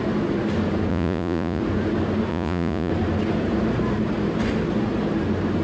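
Steady low rumble and hum of a New York City subway train running in the station, with faint ticks about every two seconds.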